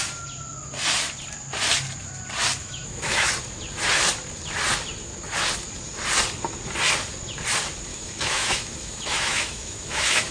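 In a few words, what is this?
broom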